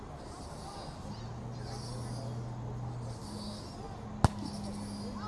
Roswell Rd, Marietta, GA, USA - East Cobb Park - Field
The edge of a park's playing field. There were some older children kicking around a soccer ball, and you can hear kids on the playground swing set to the left. A child can be heard playing the piano under the gazebo behind the recorder. It was a cool, sunny autumn day, and people were out walking and enjoying the weather.
Recorded with the unidirectional mics of the Tascam Dr-100mkiii.